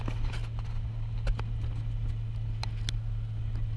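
Steady engine and road drone heard inside a vehicle cabin while it drives towing a trailer, with scattered knocks and rattles.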